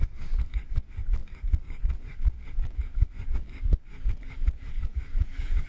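A runner's footfalls jolting a body-carried camera: steady low thuds about three a second, the rhythm of a jogging stride, with a hiss that grows near the end.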